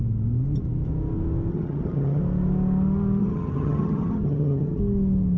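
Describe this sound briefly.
Dodge Viper V10 engine on track.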